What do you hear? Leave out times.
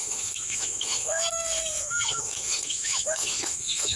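Rural outdoor ambience.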